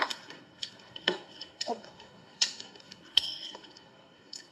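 Scattered clicks and crackles of a boiled balut's shell being peeled by hand, with a spoon clinking against a small bowl about three seconds in.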